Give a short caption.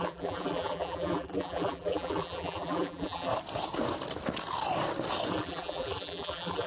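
Close-miked biting and chewing of soft freezer frost: a dense run of crunches.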